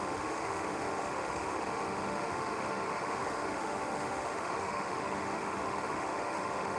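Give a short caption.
Motorboat engine running steadily at cruising speed over the rush of water from the wake.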